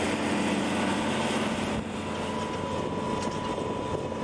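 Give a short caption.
ACO 600 tractor's twin-turbo V12 diesel running steadily under load while pulling a cultivator.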